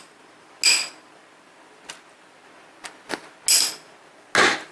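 Metal spoon clinking and scraping against a small ceramic bowl: four clear, ringing clinks spread over a few seconds, with a few faint ticks between them and a louder, fuller clink near the end.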